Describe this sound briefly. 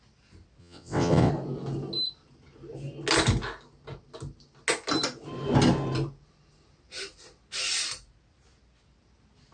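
Hand work on a badminton racket being strung with Yonex BG80 string.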